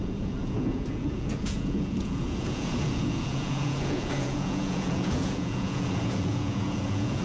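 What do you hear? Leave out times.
Running noise inside a moving stainless-steel passenger train carriage: a steady rumble of the wheels on the track with a low hum, and a few sharp clicks.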